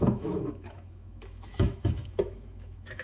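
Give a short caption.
Food being loaded by hand into a plastic food processor bowl, with a plastic spoon knocking and scraping on a plate: a run of irregular knocks and clatters.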